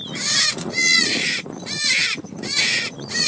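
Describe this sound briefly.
A hare screaming in distress as cheetahs hold it.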